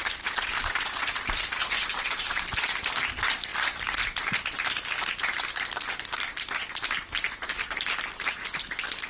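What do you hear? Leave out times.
Audience applauding.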